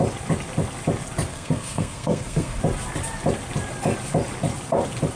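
An even run of light knocks, about three a second, with one louder knock near the end.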